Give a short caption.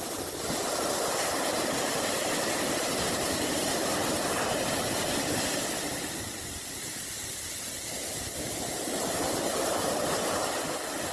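Surf breaking on a sandy beach.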